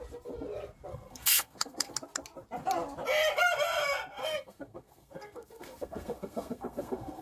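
Game-fowl rooster crowing once, a long wavering call starting about two and a half seconds in, with chickens clucking around it. A sharp knock stands out about one and a half seconds in.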